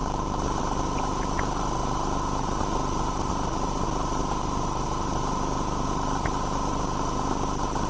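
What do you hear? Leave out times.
Steady machine drone with constant hum tones from sewer-inspection camera equipment, unchanging throughout.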